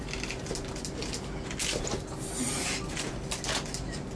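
Scattered light clicks and scuffs in a quiet small room, with a brief hiss about two and a half seconds in.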